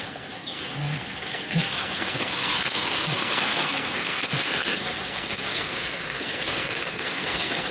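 Dry leaves and brush rustling and crackling as a person walks and crouches in them. In the first few seconds there are a few short, low grunt-like sounds.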